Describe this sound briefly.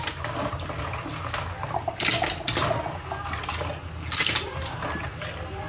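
Clams being rinsed by hand.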